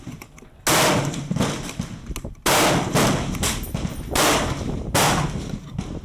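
Gunshots from firearms on a shooting range: four loud shots spaced about one to two seconds apart, each followed by a long echoing tail.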